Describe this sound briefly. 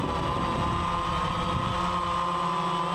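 DJI Phantom 1 quadcopter's brushless motors and propellers whirring steadily in flight, picked up by the GoPro mounted on the airframe. The whine wavers slightly in pitch as the drone holds and adjusts its flight.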